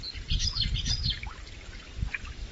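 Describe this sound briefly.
Small birds chirping in several short, high bursts.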